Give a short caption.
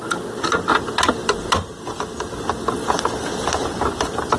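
Irregular sharp metal clicks and light taps of a magnetic screwdriver working a small screw into the sheet-metal dial-lamp bracket of a stereo receiver. They start after a short quiet spell, uneven in spacing and loudness.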